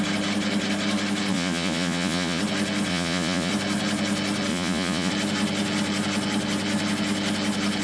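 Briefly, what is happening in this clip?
Metal lathe running, turning a cast-iron blank in a four-jaw chuck while the tool faces the iron: a steady hum and whine over a hiss.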